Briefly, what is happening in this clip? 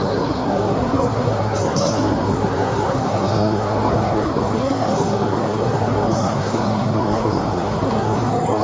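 Steady outdoor background noise, a low hiss and rumble, with scattered short, high chirps and whistles from small birds calling in the background.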